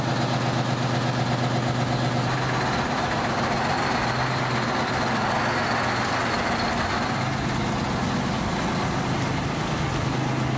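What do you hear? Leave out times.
Kenworth's 14-litre V12 Detroit two-stroke diesel running steadily under load.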